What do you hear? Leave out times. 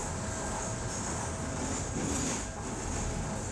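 Docklands Light Railway train running along the track, heard from inside the front car: a steady rumble of wheels on rail with a faint steady whine.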